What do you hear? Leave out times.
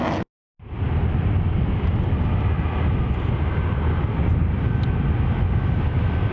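Steady low rumble of an airport runway snow-blower truck running as it throws snow.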